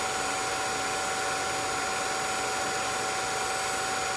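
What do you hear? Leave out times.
16mm film projector running: a steady mechanical whir and hiss with a constant high hum, unchanging throughout.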